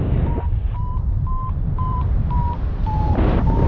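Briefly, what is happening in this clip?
Rushing wind on the microphone in paraglider flight.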